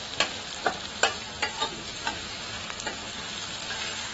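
Sliced onions frying in oil in a stainless steel pressure cooker, stirred with a metal spoon: a faint sizzle with a string of light clicks and scrapes of the spoon against the pot, mostly in the first three seconds.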